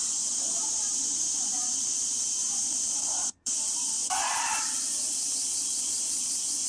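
Summer cicadas buzzing in a dense, loud, steady chorus, high-pitched with a fine pulsing texture. It drops out for an instant about halfway through.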